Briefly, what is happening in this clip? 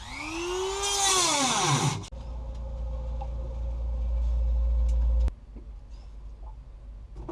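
Small corded electric drilling tool boring into a boat's wall panel.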